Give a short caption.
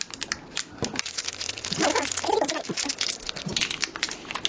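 Close-up crunching and crinkling.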